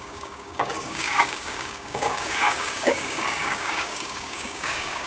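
Egg whites and sliced mountain yam sizzling in a frying pan, with a metal spoon stirring and scraping through them in several short strokes.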